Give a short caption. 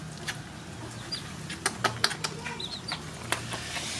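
Several puppies lapping and eating milk together: many quick wet clicks and smacks.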